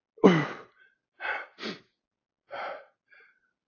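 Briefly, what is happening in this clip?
A man breathing hard with exertion while lifting a dumbbell: short, forceful breaths and sighing exhalations.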